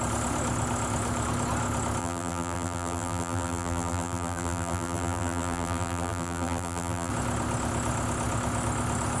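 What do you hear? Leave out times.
A farm cart's engine running steadily as it hauls a load of rice sacks.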